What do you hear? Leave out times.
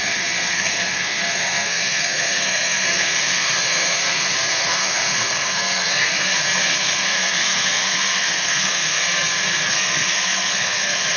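Steam locomotive hissing steadily.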